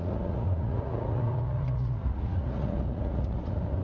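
Honda City RS's 1.5-litre i-VTEC four-cylinder engine heard from inside the cabin, pulling under acceleration through its CVT in sport mode. The engine note steps up at the start and drops back about halfway through.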